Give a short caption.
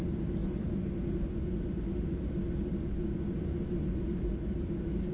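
Steady cabin rumble and hum inside a Boeing 737-800 with its CFM56-7B engines running at a constant, even level.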